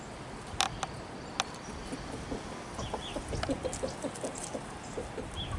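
A flock of chickens clucking softly as they forage, with many short low clucks coming thicker in the second half. Two sharp clicks stand out about a second and a half and a second in.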